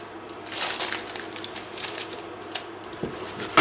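Fingers pressing and dimpling raw pizza dough in a tin set on baking paper, giving a quick irregular run of soft crackles and rustles. A louder brief sound follows near the end.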